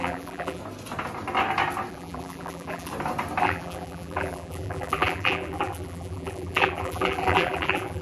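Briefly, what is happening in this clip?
Electric mini concrete mixer running.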